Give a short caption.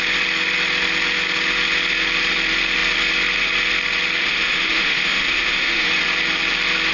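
Paramotor engine and propeller running loud and steady, the pitch holding constant throughout.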